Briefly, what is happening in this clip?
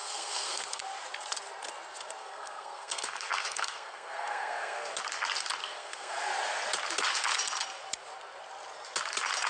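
Small-bore .22 biathlon rifles firing on the shooting range: sharp cracks in irregular clusters as several athletes shoot standing, over crowd noise that swells and falls.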